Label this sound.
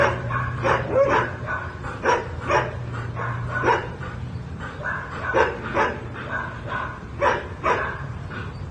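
dog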